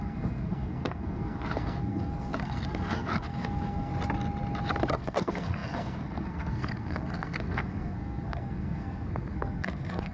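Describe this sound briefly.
Steady airliner cabin noise from the ventilation running.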